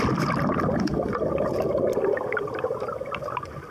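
Seawater splashing hard around the camera as it plunges under the surface, then underwater churning and bubbling that eases off over the next few seconds, with scattered sharp clicks.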